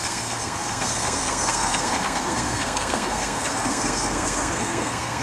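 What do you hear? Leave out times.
Miniature 15-inch gauge steam locomotive running slowly over points, with steam hissing and the wheels clicking over rail joints.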